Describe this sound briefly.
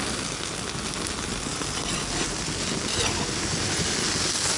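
Caul-fat-wrapped stuffed steak sizzling on a hot grill grate over an open fire, the fat spitting and crackling.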